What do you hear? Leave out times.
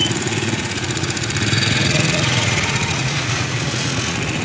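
Small motorcycle engines running steadily at low revs as motorcycle-powered pedicabs roll past at walking pace.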